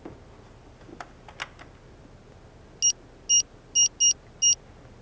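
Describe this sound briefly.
Home security alarm keypad beeping.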